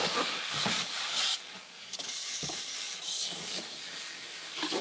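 Rustling and scraping of packaging as a boxed full-tower computer case is lifted out and moved, with a few short knocks.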